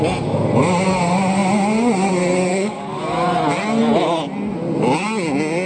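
85 cc two-stroke motocross bikes revving hard, the engine pitch rising and falling again and again with throttle and gear changes. The sound drops abruptly twice, about two and a half and four and a half seconds in.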